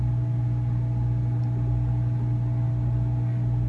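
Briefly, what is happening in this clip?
Hot air rework station blowing steadily onto a circuit board to melt the solder on tiny surface-mount resistors.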